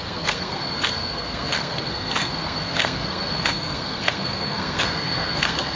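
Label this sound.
knocking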